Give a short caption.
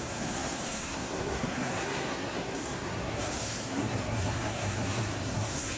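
Double-stack intermodal container train passing close by: a steady loud rumble and clatter of steel wheels on rail, with high thin wheel squeals.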